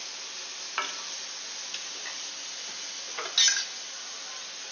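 Julienned carrots, capsicum and onion sizzling in butter in a metal kadai while a wooden spatula stirs them, a steady frying hiss. The spatula scrapes sharply against the pan about a second in and louder around three and a half seconds in.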